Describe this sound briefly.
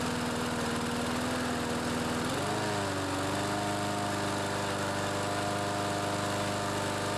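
Briggs & Stratton 6.75 series single-cylinder lawn mower engine running steadily.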